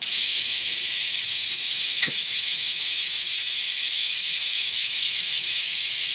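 A steady high hiss that swells and dips in slow pulses, with one sharp click about two seconds in.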